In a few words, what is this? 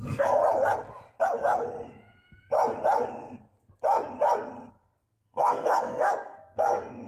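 dog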